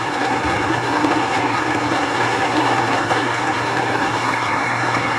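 Gaggia Brera super-automatic espresso machine's built-in grinder grinding coffee beans for a single shot: a loud, steady mechanical whirr.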